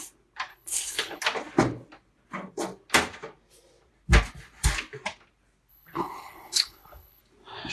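Irregular small clicks and knocks of bench handling: a soldering iron wiped on a wet sponge and set back in its metal stand while a freshly soldered wire terminal is handled, with two duller thumps about halfway through.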